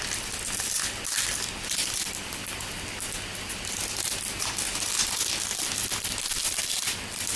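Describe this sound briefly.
The wrapper of a trading-card pack being torn open and crinkled by hand, in irregular crackling rustles with a few sharper crackles.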